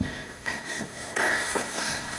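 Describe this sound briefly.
A baby's hands slapping and patting on wooden stair treads as she crawls up the stairs: a series of sharp taps.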